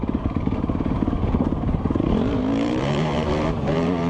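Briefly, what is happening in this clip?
Enduro dirt bike engine revving hard at racing speed.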